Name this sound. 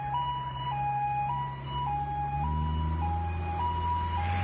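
siren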